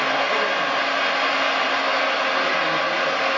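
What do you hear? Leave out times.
Scale RC Liebherr R956 hydraulic excavator running with its sound module, a steady motor-like drone carrying a few held tones. Pitches slide up and down now and then as the boom and bucket move.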